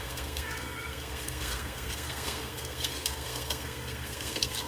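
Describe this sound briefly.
Near quiet room tone: a steady low hum with a few faint, sharp clicks scattered through it.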